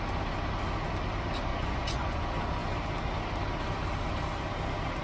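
Two short hisses of compressed air about one and a half and two seconds in, the second stronger, from an air chuck on a semi-truck tyre valve while the tyre is aired up. A steady low engine rumble runs underneath.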